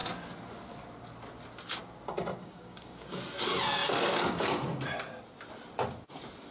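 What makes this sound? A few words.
drill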